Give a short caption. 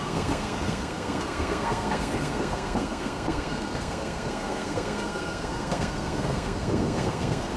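Swaraj Express passenger train running on the track, heard from inside a coach: steady wheel-on-rail rumble with scattered sharp clicks of wheels over rail joints.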